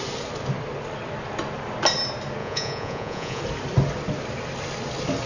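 Kitchen tap running into a stainless steel sink as a pan is rinsed under it, with two short ringing metal clinks a little past one and a half seconds in and a dull knock about three and a half seconds in.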